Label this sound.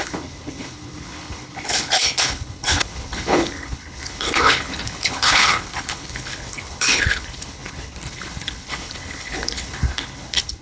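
spoon in pan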